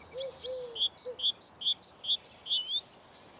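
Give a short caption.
Several songbirds singing, a dense chorus of quick high chirps and trills.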